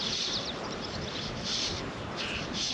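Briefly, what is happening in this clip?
Small birds chirping now and then over a rustling hiss that rises and falls in patches.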